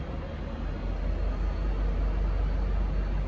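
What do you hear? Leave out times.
V/Line N class diesel-electric locomotive (N451).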